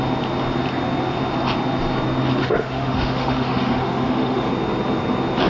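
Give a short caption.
A cat knocking an empty cardboard 12-pack box about, giving a few short cardboard knocks.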